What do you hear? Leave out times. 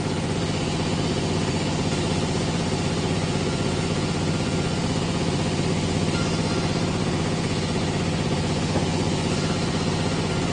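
Plywood veneer peeling machine running with a loud, constant mechanical drone and steady hum that does not change.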